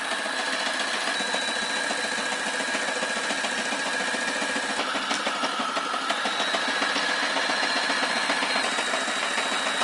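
Sailrite sewing machine stitching fabric: its electric motor runs steadily under a fast, even rattle of needle strokes, with a thin whine.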